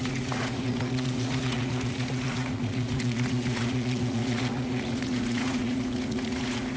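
A steady low mechanical hum with a slight pulse, over faint rustling and small knocks as flags are hauled down a flagpole by their rope.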